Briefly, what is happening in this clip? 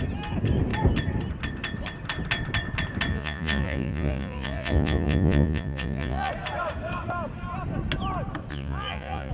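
Outdoor ambience with low wind-like rumble on the microphone.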